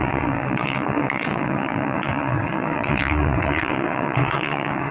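A utensil stirring mashed potatoes in a plate to work in milk, with irregular light clicks and taps against the plate, a few each second.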